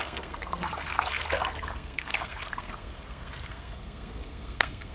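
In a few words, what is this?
water splashing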